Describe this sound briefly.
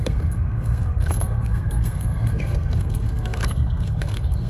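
A Doberman chewing on a raw squirrel carcass, with scattered small clicks and the metal links of its choke-chain collar jangling as it works its head, over a steady low rumble.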